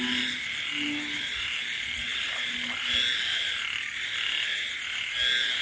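Night chorus of frogs and insects calling in the rain: a dense, pulsing high buzz runs throughout, and a few short, low frog notes sound over it.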